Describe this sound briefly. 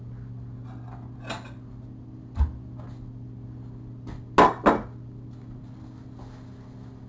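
Kitchen clatter of things being picked up and set down: scattered single knocks and clinks.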